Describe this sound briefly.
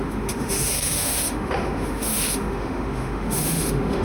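Cotton cord (3 mm) sliding and rubbing through crochet stitches as it is pulled, four soft swishes with a light tick or two of the metal hook.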